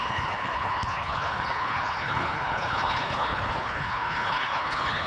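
Indoor court game sounds: a ball thudding, short squeaks of shoes on the court, and a steady murmur of spectators.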